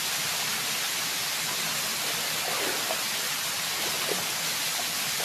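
Waterfall pouring steadily into a rock pool. About halfway through come a few faint splashes of someone wading through the water.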